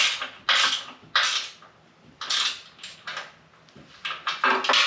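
A 13 mm ratcheting wrench is tightening a running-board mounting bolt. It makes a run of short metallic ratcheting rasps, one for each back-and-forth stroke, about every half-second to a second with small pauses between.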